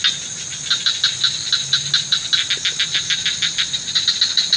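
Night insects, cricket-like, chirping in a rapid even pulse of about six or seven high chirps a second over a steady high-pitched insect drone, with a faint low hum underneath.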